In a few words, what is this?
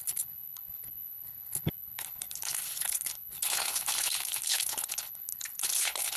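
foil wrapper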